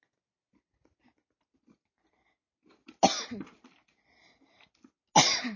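A person coughing twice, the first about three seconds in and the second near the end, with near silence before them.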